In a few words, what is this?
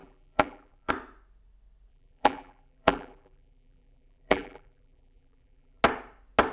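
lock cylinder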